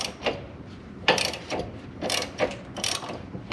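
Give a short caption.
Hand ratchet with a 16 mm socket turning a Jeep YJ body mount bolt loose.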